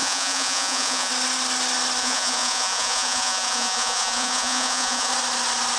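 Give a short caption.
Electric drill with a triangular-shank masonry bit boring into a concrete floor, its motor whine slowly sagging in pitch under load.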